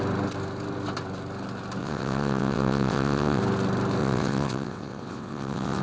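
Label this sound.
lawn mower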